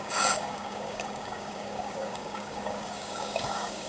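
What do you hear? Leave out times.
A scuba diver breathing through a regulator, heard underwater through the camera housing: three breath cycles, each a stretch of gurgling exhaled bubbles ending in a short high hiss from the regulator.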